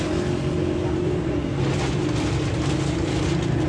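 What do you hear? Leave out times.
A steady low engine hum runs under indistinct background voices.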